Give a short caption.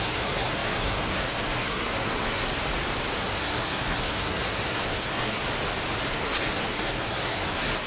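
Steady, even hiss with a few faint clicks.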